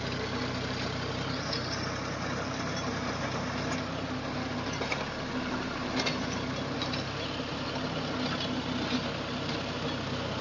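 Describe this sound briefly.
John Deere tractor's diesel engine running steadily under load, driving a rotavator that churns through dry soil.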